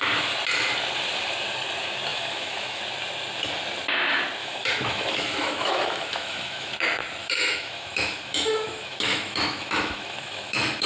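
A steel ladle clinking, knocking and scraping against the aluminium pressure cooker as fried taro root pieces are stirred with a little water, over a soft sizzle. The knocks come irregularly and more often in the second half.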